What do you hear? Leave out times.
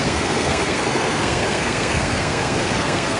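Steady rush of a large spring's water welling up from underground and running off as whitewater rapids.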